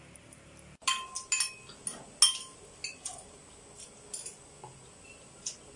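A metal spoon clinking against a ceramic bowl while eating, several sharp clinks that ring briefly, bunched about half a second in, then fainter scraping ticks.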